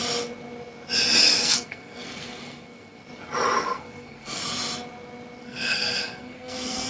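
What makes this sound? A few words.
breathing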